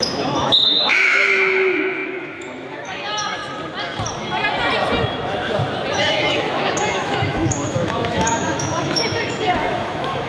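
Basketball bouncing on a hardwood gym floor among short high sneaker squeaks and echoing crowd chatter. The sound cuts out completely for a moment just after the start.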